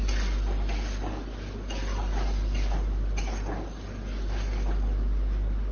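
A spatula stirring and scraping thick tomato-onion masala around a metal kadai, with short scrapes and knocks against the pan every second or so over a steady low hum.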